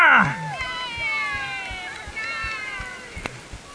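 A spectator's high-pitched shout of 'Yeah!', falling in pitch and ending about half a second in, followed by a fainter, long, slowly falling cheer.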